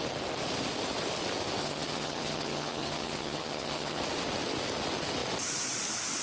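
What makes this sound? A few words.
floodwater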